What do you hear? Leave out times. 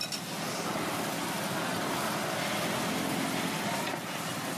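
Sesame-battered banana fritters deep-frying in a basin of hot oil: a steady sizzle.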